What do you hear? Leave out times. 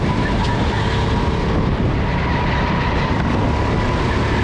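SODI RT10 rental kart's single-cylinder four-stroke engine running at racing speed from the driver's seat, its pitch rising and falling gently through the corners, over a steady rush of wind on the onboard microphone.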